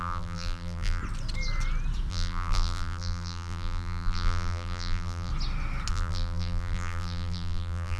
Luttons, UK - bird feeder soundscape ...
bird feeder soundscape ... SASS ... bird calls from ... robin ... house sparrow ... starling ... collared dove ... crow ... great tit ... blue tit ...wood pigeon ... dunnock ... rook ... background noise ...
Helperthorpe, Malton, UK, 25 December 2019, 08:30